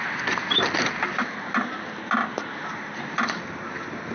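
Scattered clicks and knocks from a pickup truck's rear door being unlatched and swung open, with hand-handling noise, over a faint steady hiss.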